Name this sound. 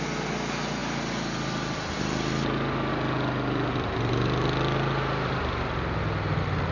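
bandsaw mill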